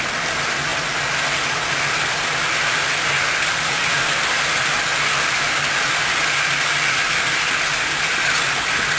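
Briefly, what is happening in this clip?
Steady rumbling noise of a moving train with a low hum underneath, with no beat or distinct clacks.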